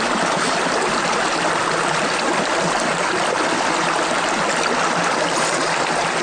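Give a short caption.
A stream flowing: a steady, even rush of running water.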